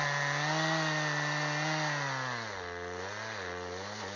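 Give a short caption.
Chainsaw running at high revs while cutting oak, its engine note sagging and recovering again and again as the chain bites into the wood.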